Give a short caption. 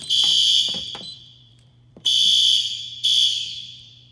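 Fire alarm bells on a Gamewell-FCI S3 panel sounding in the temporal-3 evacuation pattern.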